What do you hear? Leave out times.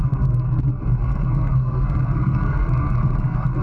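Steady rush of wind over a handlebar-mounted GoPro on a road bike at about 24 mph, with the low rumble of the bike's tyres rolling on asphalt.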